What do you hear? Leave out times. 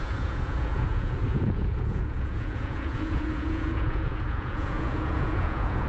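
Wind buffeting an action camera's microphone while riding a Dualtron electric scooter, with a steady rumble and short stretches of a faint whine from the motor.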